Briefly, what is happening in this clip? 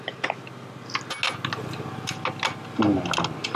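Metal clicks and clacks from a hand-operated butt-fusion machine for polyethylene pipe as its clamps and levers are worked.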